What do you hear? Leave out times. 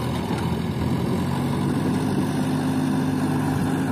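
Diesel engines of a JCB backhoe loader and an HMT tractor running together. The engine note rises and falls several times as the loader works its bucket.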